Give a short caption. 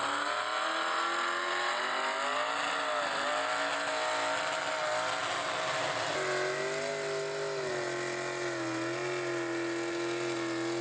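Modified pulling tractor's engine at full throttle dragging a weight-transfer sled.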